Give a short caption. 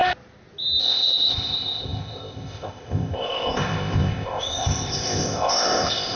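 Volleyball rally in a gymnasium: the ball is struck sharply again and again amid players' and spectators' shouts and chatter in an echoing hall.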